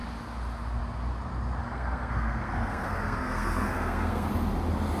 Sound effects > Vehicles
Sound of a bus passing by in Hervanta, Tampere. Recorded with a Samsung phone.
vehicle, bus, engine